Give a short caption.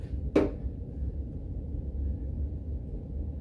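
Steady low background hum.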